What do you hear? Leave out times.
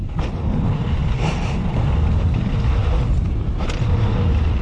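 Wind buffeting a GoPro Hero 11 Mini's microphone at riding speed, mixed with the rolling tyres and clicking rattle of a Pivot Phoenix 29 downhill mountain bike on hardpacked dirt trail.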